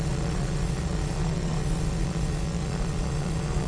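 Steady electrical mains hum with a faint even hiss above it.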